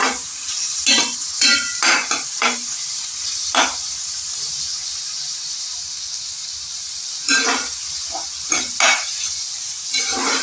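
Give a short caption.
Minced mutton and chopped onions sizzling in hot oil as they are lightly fried, with a metal spatula scraping and clacking against the pot in irregular bursts of stirring.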